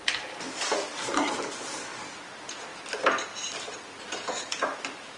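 Scattered light clicks and wooden knocks: a small wooden box and its parts being handled and set down on a workbench.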